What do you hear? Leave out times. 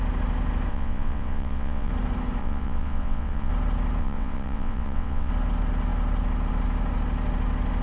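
Car engine idling steadily while the car stands still, a low, even hum.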